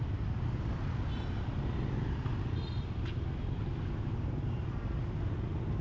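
Street traffic noise: a steady rumble of vehicles running past, with a faint brief sound about halfway through.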